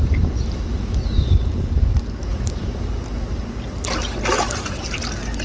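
Swimming-pool water lapping and trickling close to the microphone, with a louder splash of water about three and a half seconds in.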